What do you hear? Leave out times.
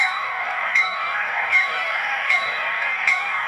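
HO scale model train running on its track: a steady whine from the locomotive's small electric motor and gearing.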